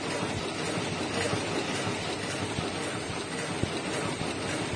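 Automatic mask-making machinery running, among it an earloop welding machine: a steady, dense mechanical noise full of small rapid clicks, with one sharper knock about three and a half seconds in.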